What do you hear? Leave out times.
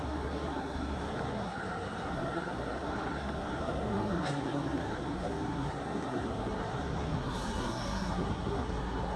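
Steady rumble of vehicle engines and traffic with a faint high steady tone, broken by a few sharp knocks.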